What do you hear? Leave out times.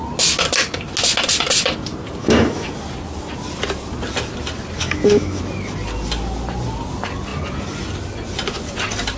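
Clicks and rattles of a Ricoh copier fuser unit's metal frame and small parts being handled on a workbench.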